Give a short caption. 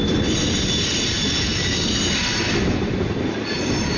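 Freight cars (tank cars and covered hoppers) rolling slowly past, the wheels rumbling on the rails while the flanges squeal.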